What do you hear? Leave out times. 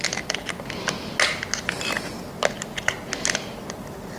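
Plastic body of a Philips GC026/80 battery fabric shaver, switched off, being handled: small clicks and light scratching as the battery compartment is opened and the batteries taken out.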